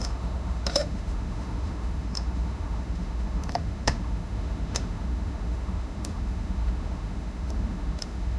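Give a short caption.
Steel dimple-lock pick working inside a DOM iX cylinder under heavy tension, its tip clicking against the pins and keyway: a dozen or so light, irregular clicks.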